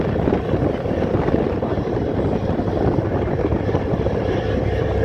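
Steady, loud rush of wind buffeting the microphone mixed with the drone of a passenger ferry's engines, heard from the open deck while the boat is under way.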